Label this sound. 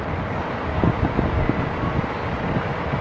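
traffic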